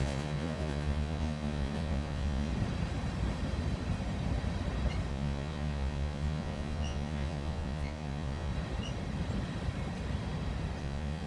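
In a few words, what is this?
freight train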